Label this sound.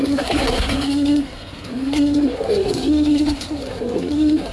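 pigeon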